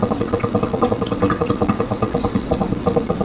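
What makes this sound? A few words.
sink drain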